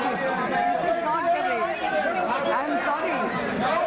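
Many lawmakers shouting and talking over one another in a parliament chamber, a steady din of overlapping voices from members protesting in the House.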